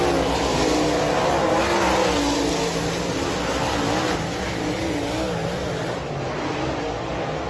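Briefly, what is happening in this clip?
Dirt late model race cars' V8 engines running hard around a dirt oval, several engine notes rising and falling in pitch as the cars power through the corners and pass by.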